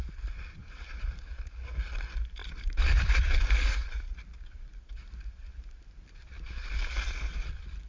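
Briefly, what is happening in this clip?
Skis hissing through fresh powder snow.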